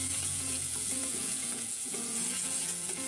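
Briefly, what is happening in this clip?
Chopped onion and garlic sizzling in hot oil in a stainless steel pot, stirred with a spoon, with a few sharp knocks of the spoon against the pot.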